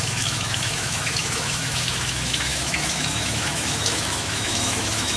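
Steady hiss and patter of falling water, with faint scattered drips and a low steady hum underneath.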